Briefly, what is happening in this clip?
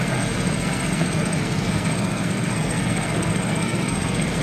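A car idling, heard from inside the cabin: a steady low hum over a faint even noise.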